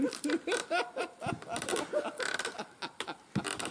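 Dead log seesaw creaking and groaning in short bending squeaks as it pivots and flexes on a wooden fence under a rider's weight, with men's laughter mixed in.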